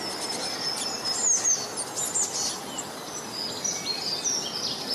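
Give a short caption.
Small songbirds chirping and calling, many short, varied high chirps and trills over a steady background hiss.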